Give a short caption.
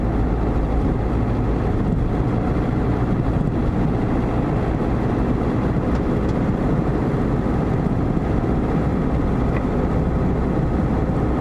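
Steady road and engine noise of a moving car heard from inside the cabin.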